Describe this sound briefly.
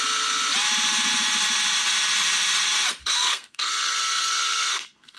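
Cordless drill with a small 5/64-inch bit drilling out the base rivet of a Hot Wheels die-cast car to take it apart.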